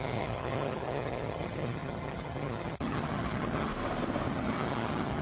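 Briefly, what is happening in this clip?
Helicopter hovering low over the sea, a steady dense rotor and engine noise.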